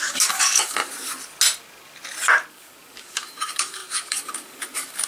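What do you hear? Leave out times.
Pliers clicking and scraping against the aluminium filter funnel of a moka pot, in irregular short metallic clicks and scrapes, as the pressed-in perforated filter disc is pried loose.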